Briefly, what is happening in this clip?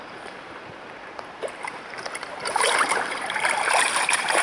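Water splashing and sloshing as a large common carp is released from the angler's hands, its tail kicking.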